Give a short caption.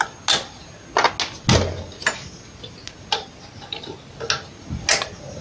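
Irregular light clicks and taps of hands and small metal parts and fittings being handled while working the carburettor loose on a Hero Splendor motorcycle.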